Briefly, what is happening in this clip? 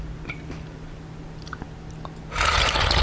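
Kongguksu's cold soy-milk broth slurped from the rim of a large bowl.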